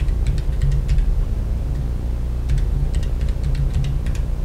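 Computer keyboard being typed on: faint key clicks in two quick runs, one in the first second and another from under three seconds in, over a low steady hum.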